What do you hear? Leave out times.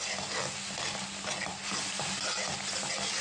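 Metal spoon stirring and scraping through a thick masala in a frying pan while it sizzles in oil, the masala being fried down (bhuna) until the oil separates.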